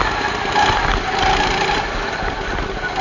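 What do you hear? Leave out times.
Go-kart's small single-cylinder engine running hard on a lap, its pitch dropping as the kart slows for corners and climbing again on the straights.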